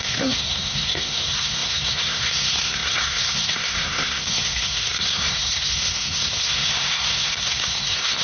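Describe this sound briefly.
Sausage patties sizzling in a frying pan, a steady frying hiss, with light clicks of metal tongs as the patties are turned.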